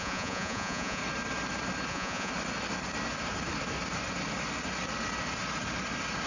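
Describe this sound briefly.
Light helicopter running on the ground, its turbine engine and turning main rotor giving a steady high whine over a rushing noise. The sound holds even throughout, with no spool-up or lift-off.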